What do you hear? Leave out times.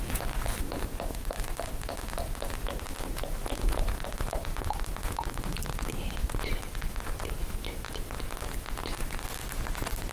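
Foam ice-cream-popsicle squishy toy squeezed and handled against the microphone, giving a steady stream of fine crackles and crinkles.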